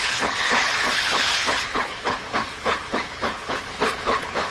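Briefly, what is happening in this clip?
ČSD class 464.2 4-8-4T steam tank locomotive 464.202 working a train away from a stand.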